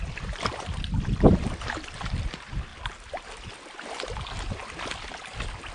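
Wind buffeting the microphone in gusts, over small waves lapping against a rocky lakeshore, with scattered light clicks.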